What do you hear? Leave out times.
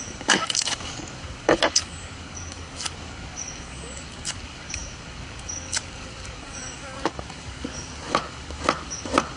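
A kitchen knife chopping garlic cloves on a wooden cutting board.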